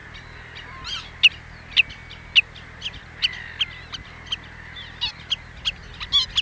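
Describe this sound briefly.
Common redshank calling.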